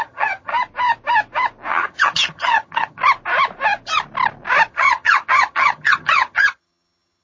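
Eastern gray squirrel calling: a fast run of short barks that rise and fall in pitch, about four a second, stopping shortly before the end.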